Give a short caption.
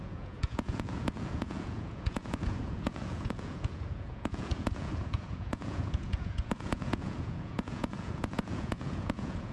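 Aerial fireworks display.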